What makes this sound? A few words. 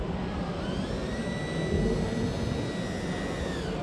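electric motor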